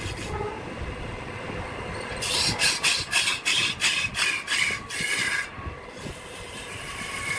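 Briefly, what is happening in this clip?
A hand-held turning tool cuts into a large red hardwood blank spinning on a wood lathe, making a harsh scraping and rasping. The scraping comes in bursts that start and stop as the tool is pressed in and lifted off.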